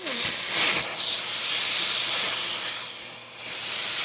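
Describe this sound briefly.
Compressed air from an air compressor hissing out in uneven bursts, over a steady low hum.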